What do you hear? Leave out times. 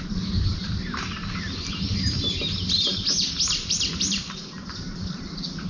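Several wild birds singing and calling at once, mostly short high chirps and whistles.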